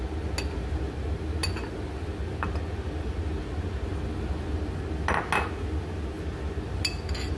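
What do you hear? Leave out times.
Metal spoon clinking against a ceramic bowl and a glass jar while flour is spooned into the jar.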